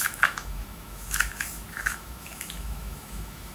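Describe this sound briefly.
Slime being squeezed out of a plastic piping bag into a bowl of slime.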